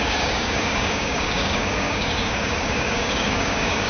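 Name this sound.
ambient noise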